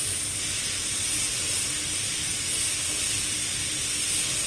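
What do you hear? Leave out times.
Compressed-air gravity-feed paint spray gun hissing steadily as it sprays white paint onto a car door, with a faint steady low hum underneath.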